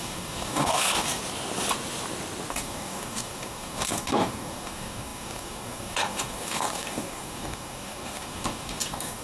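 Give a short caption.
Scattered light knocks, taps and scrapes of a cat pawing at and climbing a wooden practice sword (bokken) leaning against a wooden sliding door, over a steady faint hiss.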